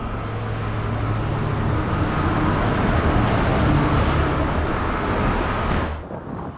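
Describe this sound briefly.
Steady rumble of motor traffic, with a low engine drone that shifts in steps.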